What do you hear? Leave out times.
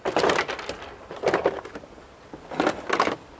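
Plastic case of a foot massager being pried open by hand: a string of short creaking, scraping and knocking noises as the two halves of the shell are pulled apart.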